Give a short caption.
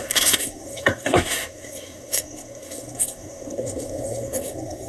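Small plastic decorations (sprinkles and clear plastic charms) dropped and scattered into a glass tray of slime, with plastic containers being handled.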